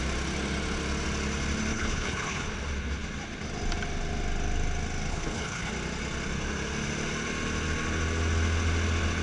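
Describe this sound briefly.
Go-kart petrol engine running under throttle, its pitch rising and falling as the kart speeds up out of corners and slows into them, with a few short knocks.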